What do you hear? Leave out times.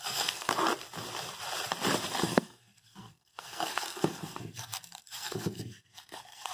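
Clear plastic wrapping crinkling and rustling as it is torn and pulled off blue-painted steel machine parts.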